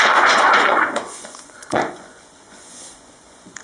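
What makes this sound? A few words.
paper pages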